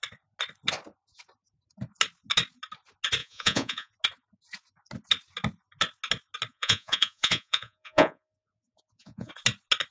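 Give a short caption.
Wooden rolling pin clicking and knocking as it is rolled back and forth over a stack of oiled, floured dough rounds being pressed into thin samosa pastry sheets. Runs of quick, irregular clicks, with a couple of short pauses.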